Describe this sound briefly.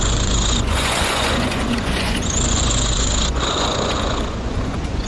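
Domestic cat purring steadily while held and stroked.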